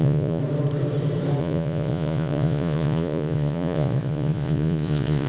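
A steady low mechanical drone with several held tones, easing a little near the end.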